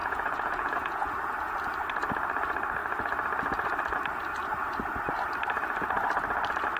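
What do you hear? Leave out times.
Steady underwater hiss with a fine crackle, picked up by a camera held under water.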